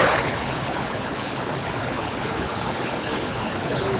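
An Asian elephant swimming in a river sends up one short splash of water right at the start. A steady outdoor hiss with faint high chirps from insects or birds follows.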